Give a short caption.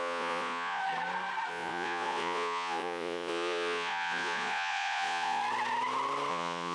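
A car doing a sustained burnout or donuts: tyres squealing continuously while the engine revs climb and drop again and again.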